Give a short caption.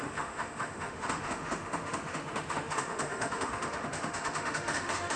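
An engine idling, heard as a rapid, even pulsing over a low hum.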